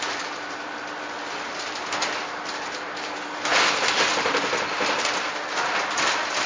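Interior of a Scania N230UD double-decker bus on the move, heard from the top deck: a steady engine drone with rattling and squeaking from the bodywork and fittings. About three and a half seconds in it gets louder and the rattling grows busier.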